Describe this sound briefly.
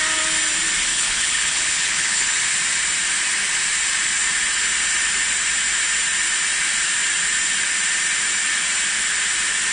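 Dyson Airwrap running steadily: a constant hiss of hot air with a thin high whine, blowing through a section of hair wrapped around its barrel.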